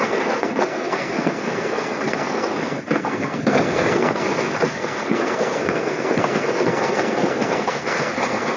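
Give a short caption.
Alpine slide sled running down its track: a steady rolling noise, broken by a few sharp clacks.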